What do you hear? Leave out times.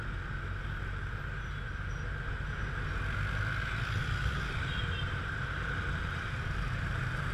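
Wind buffeting the camera microphone on a moving motorcycle: a steady low rumble and rush.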